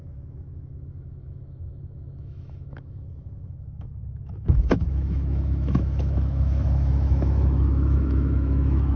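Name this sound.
car engine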